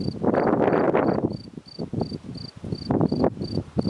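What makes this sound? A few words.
cricket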